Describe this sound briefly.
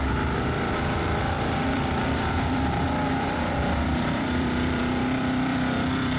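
Pickup truck engine running hard under load as it drags a weight-transfer sled through the dirt, its pitch climbing and falling repeatedly.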